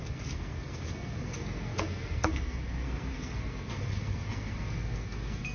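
Chef's cleaver chopping poached chicken on a wooden chopping block: scattered knocks, the sharpest about two seconds in, over a steady low rumble.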